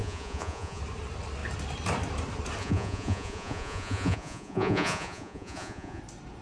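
A hotel room door being unlocked with a key card and opened. A few sharp clicks of the lock and handle come first, then a louder clunk about five seconds in as the wooden door swings open.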